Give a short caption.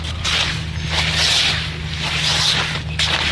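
Footsteps on a gravel driveway at a walking pace, with handling rustle from a hand-held camera, over a steady low hum.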